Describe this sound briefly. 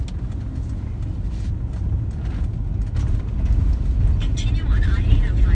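Car engine and road noise heard from inside the cabin: a low, steady idle while stopped.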